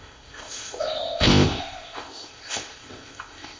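A door shutting with a single thump about halfway through, followed by a lighter click about a second later.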